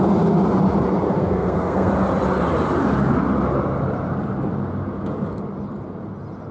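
A motor vehicle going past: a rushing noise with a steady low engine hum, loudest at the start and fading away over the last few seconds.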